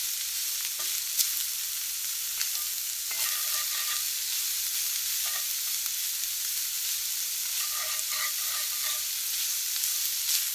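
Cut-up turkey sizzling in a hot cast iron skillet while a wooden spatula stirs it, scraping and now and then knocking against the pan.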